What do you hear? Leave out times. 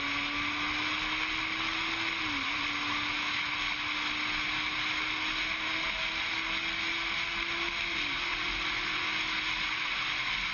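Motorcycle engine running hard at speed under heavy wind rush on the microphone. The engine note holds fairly steady, dipping briefly a few times.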